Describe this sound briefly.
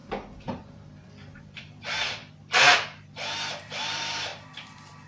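Handheld power drill run in four short bursts of whirring.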